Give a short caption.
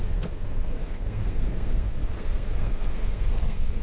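Steady low rumble of a car driving slowly, heard from inside the cabin.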